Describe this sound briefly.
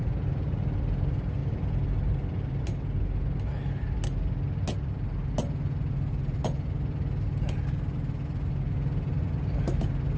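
Irregular sharp metal clinks of steel tire chain links and hardware being handled and tightened on a semi truck's dual tires, over a steady low rumble of idling truck engines.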